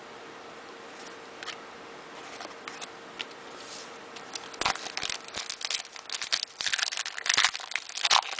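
A few light taps of trading cards being handled, then, about halfway through, the foil wrapper of an NBA Hoops card pack crinkling and tearing as it is opened.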